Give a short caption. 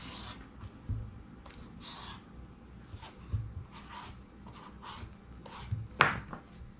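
Kitchen knife slicing into a hard, unripe green papaya: irregular rasping, scraping strokes of the blade through the firm flesh, with a few knocks.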